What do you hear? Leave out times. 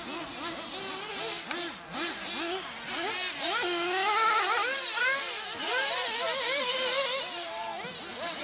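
Small glow engines of 1/8-scale nitro off-road RC buggies, a Kyosho Inferno MP9 and a Losi, running on the track. Their high-pitched engine notes rise and fall as the cars accelerate and brake through the corners, two notes overlapping.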